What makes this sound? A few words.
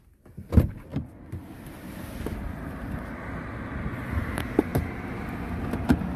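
car door handle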